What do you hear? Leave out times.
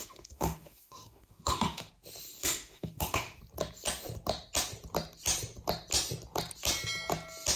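French bulldog gnawing a hard blue chew toy.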